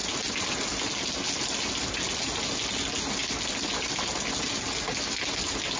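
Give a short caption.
Steady rain falling at night, an even hiss with many sharp individual drop hits.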